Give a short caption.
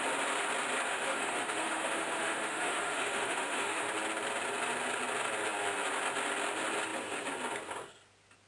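Lionel Burro crane's small electric motor and gearing whirring as the crane is worked.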